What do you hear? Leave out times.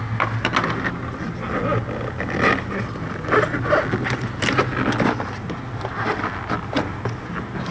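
Gloved hands handling a plastic cowl trim panel.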